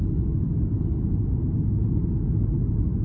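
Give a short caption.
Steady low rumble of jet engine and airflow noise inside the cabin of a Boeing 737-8 MAX with CFM LEAP-1B engines, on approach.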